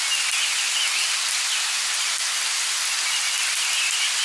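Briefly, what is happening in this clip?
Steady rain falling on forest foliage, with scattered sharp drop ticks. A high, wavering animal chorus swells and fades in the background.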